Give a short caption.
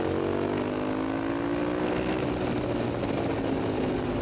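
KTM 990 SMT's 75-degree V-twin engine through a LeoVince aftermarket exhaust, heard while riding.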